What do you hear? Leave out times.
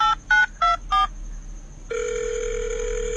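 Touch-tone telephone keypad beeps.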